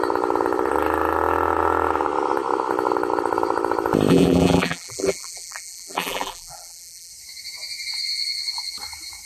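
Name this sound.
brush cutter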